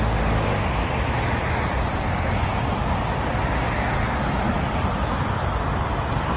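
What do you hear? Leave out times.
Steady city road traffic: a continuous wash of cars and other vehicles passing.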